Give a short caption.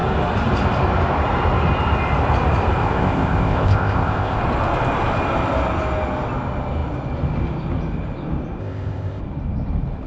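Wind and road rumble from riding a bicycle, with a vehicle passing close by.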